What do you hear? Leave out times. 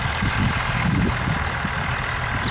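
John Deere tractor's diesel engine running, a low steady rumble.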